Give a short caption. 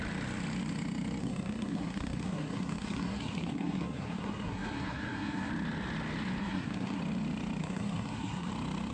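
Racing kart engine running hard under load, its pitch climbing slowly and dropping back several times as it accelerates and slows.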